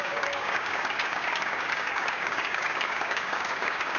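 Audience applauding: many hands clapping steadily and densely.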